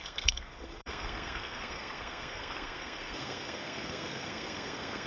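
A few light clicks of loose slate pieces being handled, then, after a sudden cut about half a second in, a steady even rushing noise of outdoor ambience.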